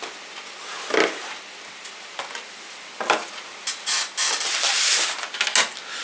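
Cardboard model-kit box being handled and opened: a few soft scrapes and taps as the lid comes off, a sharp knock near the end, then plastic parts bags beginning to crinkle.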